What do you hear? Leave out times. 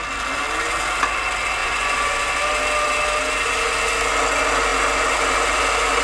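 AMA 714B mini lathe's 550 W motor starting up.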